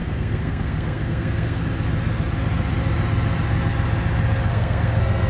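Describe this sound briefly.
Norfolk Southern diesel freight locomotives approaching on the mainline, their low engine rumble growing steadily louder.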